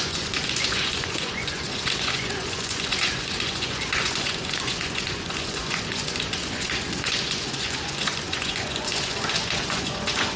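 Steady crackling background noise: many small irregular clicks and ticks over a constant hiss.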